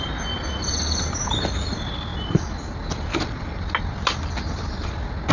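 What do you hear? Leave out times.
Outdoor quiet with birds chirping over a low steady rumble.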